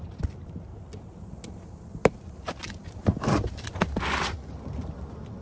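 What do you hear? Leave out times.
Cardboard shipping box being cut open and handled.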